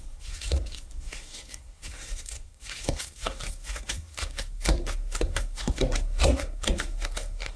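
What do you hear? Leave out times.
Cooked potato chunks being mashed with a wire potato masher in a glass bowl.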